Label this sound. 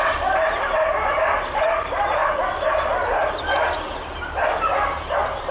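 dog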